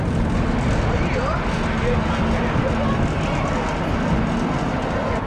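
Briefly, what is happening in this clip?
Riders screaming on a spinning, tilting bowl amusement ride, long rising-and-falling shrieks one after another over the steady rumble of the ride's machinery.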